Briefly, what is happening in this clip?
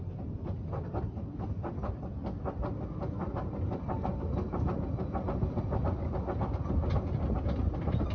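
Kerr Stuart Wren-class 0-4-0 saddle tank steam locomotive and its carriage running along narrow-gauge track.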